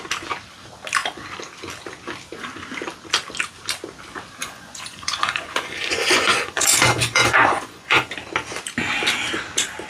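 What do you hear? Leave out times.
Close-up eating sounds: chewing and smacking mouthfuls of raw squid sashimi and rice, with chopsticks and a spoon clicking and scraping against bowls.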